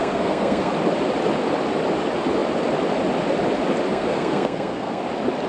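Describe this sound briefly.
Fast, shallow rocky river rushing over rapids: a steady, even rush of water.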